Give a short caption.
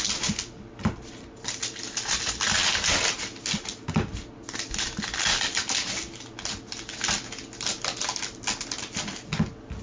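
Foil trading card pack wrappers crinkling and tearing as packs are ripped open by hand. The rustling comes in irregular spells with short quieter lulls.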